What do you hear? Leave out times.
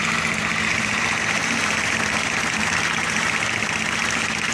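Plant machinery running steadily, with a constant engine-like low hum.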